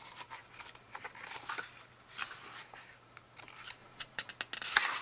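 Glossy photobook pages being handled and turned by hand: soft paper rustles and small ticks, with a louder page turn about five seconds in.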